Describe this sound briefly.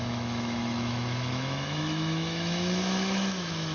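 Dodge Ram pickup's Cummins turbo-diesel under full throttle pulling a weight sled.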